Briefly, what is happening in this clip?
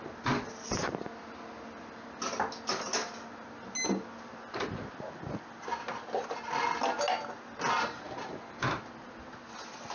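Kitchen clatter.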